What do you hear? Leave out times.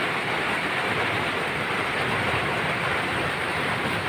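Steady heavy rain falling on a muddy yard, with water pouring off a roof edge.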